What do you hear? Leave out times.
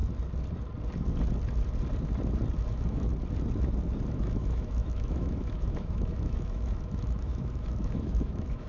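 Wind noise on the microphone of a camera on a moving bicycle, mixed with tyre and road noise, rising and falling unevenly.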